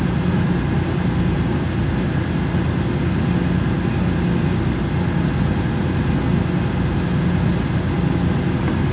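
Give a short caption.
Steady low machinery hum with a few faint steady tones over it, unchanging throughout, typical of a ship's running generators and engine-room machinery heard on deck.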